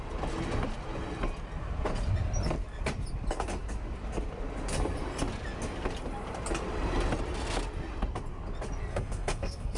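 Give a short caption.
Freight train passing directly over the microphone: a loud, continuous rumble with rapid clacking of steel wheels over the rails.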